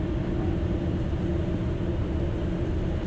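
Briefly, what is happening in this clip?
Steady drone of a fishing boat's engine running, with a constant hum over a low rumble.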